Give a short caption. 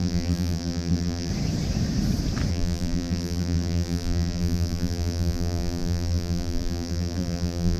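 Outdoor ambience.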